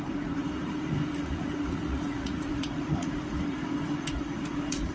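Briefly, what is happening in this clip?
A handful of faint, sharp clicks, scattered irregularly, as a knife scores soft barfi and taps the bottom and rim of a steel tray. A steady low hum runs underneath.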